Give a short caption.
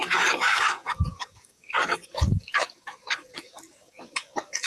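A person chewing and biting food close to the microphone: many short, irregular mouth clicks and crunches, with a few louder bites.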